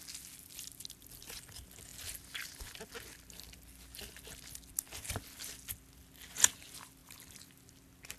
Wet Flesh & Blood Squeeze and Gush
Sounds of wet flesh being squeezed and gushing. Created by squeezing a wet Shammy cloth.
death, foley, squelch, flesh, gore, squeeze, bloodsplat, intestines, horror-fx, horror, horror-effects, splat, blood